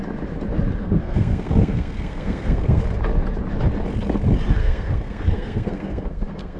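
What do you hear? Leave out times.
Electric mountain bike being ridden along a dirt trail: tyres rumbling over the ground, with frequent knocks and rattles from the bike, and wind buffeting the action camera's microphone.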